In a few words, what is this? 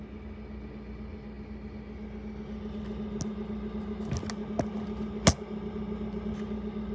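laser galvo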